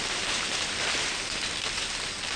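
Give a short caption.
Leaves rustling and twigs crackling and snapping as an orangutan breaks off a branch and handles it, with scattered small clicks.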